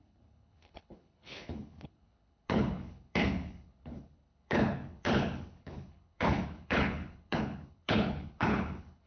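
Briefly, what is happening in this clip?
A medium-sized bushcraft knife chopping into a tree branch resting on a wooden stump.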